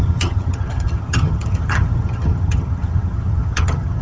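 About half a dozen faint, irregular clicks and taps from a VW Bay Window camper's carburettor throttle linkage and its wire clip being handled, with the engine stopped, over a steady low rumble.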